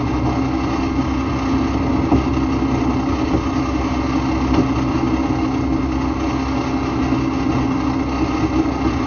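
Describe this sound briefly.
Off-road vehicle's engine idling steadily, with a few short sharp clicks.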